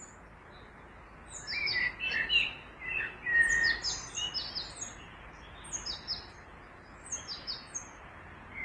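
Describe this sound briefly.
Several songbirds chirping and singing, short high chirps and trills coming in three busier stretches with scattered calls between, over a steady low background rumble.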